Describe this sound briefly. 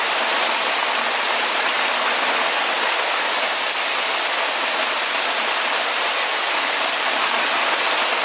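Heavy rain falling steadily: an even hiss with the fine patter of drops.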